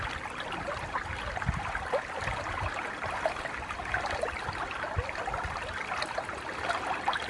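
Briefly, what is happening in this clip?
Shallow creek water babbling steadily over rocks in a riffle, a continuous rushing with fine splashing detail.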